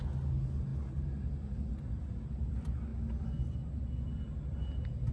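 A steady low mechanical hum, like a motor running in the background, with a faint thin high tone coming and going in the second half.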